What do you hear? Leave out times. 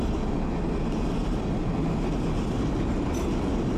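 Freight train of covered hopper cars rolling past close by: a steady, loud rumble of steel wheels on the rails.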